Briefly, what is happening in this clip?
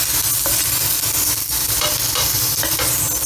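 Okra pieces sizzling in hot coconut oil in a nonstick pan, with a wooden spoon scraping and tapping against the pan several times as the fried okra is lifted out.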